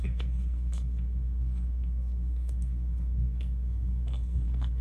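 Trading cards being handled and slid into plastic penny sleeves: light, scattered clicks and rustles over a steady low hum.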